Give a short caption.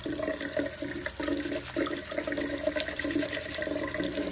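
Bathroom tap running into the sink, with toothbrush scrubbing during tooth-brushing.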